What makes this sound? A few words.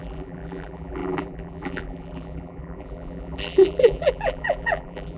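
laughter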